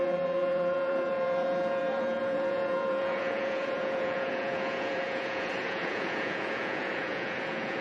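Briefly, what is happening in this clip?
A ship's horn holds one long steady note while a large ship is side-launched into the water.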